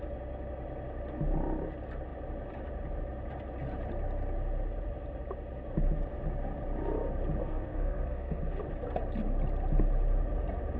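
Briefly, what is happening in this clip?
Underwater recording under a boat: a low steady hum from the boat's engine carried through the water, with a few faint short rising sounds.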